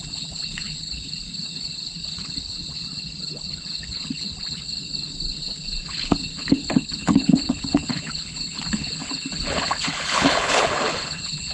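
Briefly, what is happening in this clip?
Insects chirping in a steady, rapidly pulsing high drone.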